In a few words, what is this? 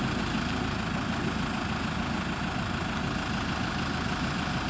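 car engine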